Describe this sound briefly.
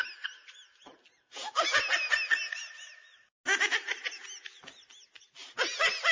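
High-pitched laughter in quick repeated pulses, coming in several bursts broken by short gaps.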